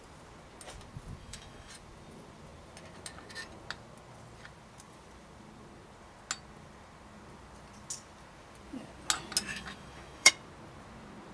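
Scattered metallic clicks and clinks as a bicycle crankset and tools are handled while the cranks are fitted to the bottom bracket, with a quick run of sharper clinks near the end.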